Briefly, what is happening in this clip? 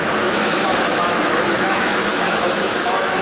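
Indistinct chatter of many people talking at once in a room, with no single voice standing out.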